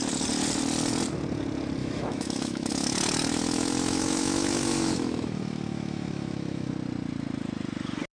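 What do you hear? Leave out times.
Small motor scooter engine running steadily under way.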